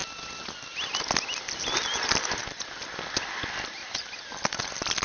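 Handling noise on a small camera's microphone: scattered clicks and rustles, with a few short, faint high chirps among them.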